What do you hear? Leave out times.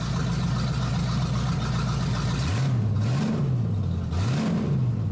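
Chevy 350 small-block V8 running at idle with a steady, lumpy note.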